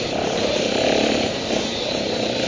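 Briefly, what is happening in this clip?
Dirt bike engine running along a trail, its revs rising and falling with the throttle, heard close up from the rider's helmet camera.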